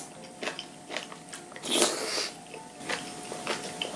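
Close-miked eating: a loud slurp as a spoonful of bean sprouts and noodles in spicy broth goes into the mouth, a second loud mouthful about one and a half seconds in, and chewing with small wet clicks between.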